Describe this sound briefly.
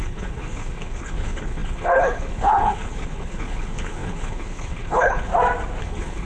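A dog barking: two pairs of short barks.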